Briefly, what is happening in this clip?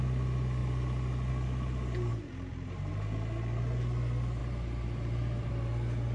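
JCB 3DX backhoe loader's diesel engine working under hydraulic load while it digs and loads earth.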